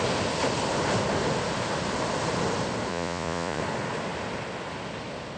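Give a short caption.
Ocean waves breaking and washing up a beach, with wind buffeting the microphone.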